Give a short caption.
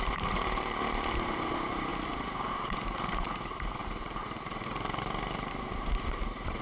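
Racing go-kart engine running close to the microphone, its revs rising and falling as the kart laps the track. A few sharp knocks cut through it.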